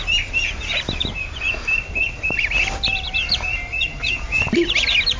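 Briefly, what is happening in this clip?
A brood of chicks and ducklings peeping, a continuous stream of rapid, high-pitched peeps with a few louder calls now and then.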